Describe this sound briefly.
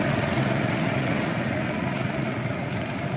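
Small engines of several go-karts running on a track, the nearest kart passing and pulling away so the sound eases slightly.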